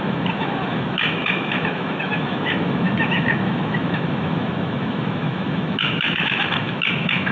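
Short, sharp bird call notes: a pair about a second in, and a quick run of about eight near the end. They sound over a steady hiss from the outdoor webcam's microphone.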